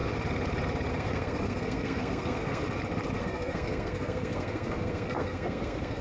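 Royal Enfield Classic 500's single-cylinder engine running steadily with an even beat as the motorcycle rides slowly over a dirt track.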